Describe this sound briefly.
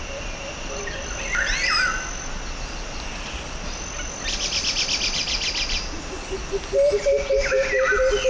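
Wild birds calling outdoors.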